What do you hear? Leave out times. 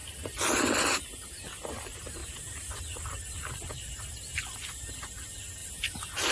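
A person slurping noodles off chopsticks.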